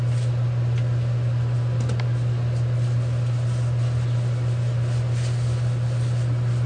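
A steady low hum with a faint hiss, broken only by a few faint clicks.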